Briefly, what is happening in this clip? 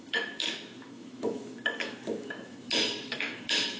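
Wooden rolling pin rolling and knocking against a granite countertop as parotta dough is rolled thin: irregular taps and clicks, a few ringing briefly.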